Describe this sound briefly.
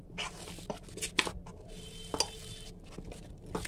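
A hand kneading warm mashed boiled potato in a steel bowl: faint, irregular squishing and soft clicks as the dough is pressed and worked until it turns sticky.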